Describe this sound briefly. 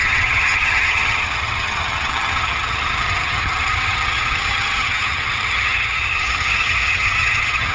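Go-kart engine running hard during a race, its pitch rising and falling with the throttle and louder in two stretches, over a steady low rumble of wind on the microphone.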